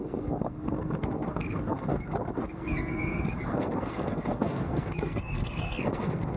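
Wind rushing over the microphone on a moving electric scooter: a dense, steady low rumble. A faint wavering whine rises above it twice, a few seconds apart.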